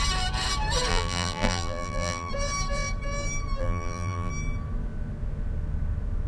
Squeaking ventilator in a window
An old plastic ventilator ist being opened and closed. You hear the blades spinning from the incoming air.
Recorded in Genoa, Italy.
blowing, fieldrecording, squeeking, field, field-recording, wind, weird, air, air-conditioning, fan, blow, ventilator, ventilation, recording, noise, conditioning, squeaking, vent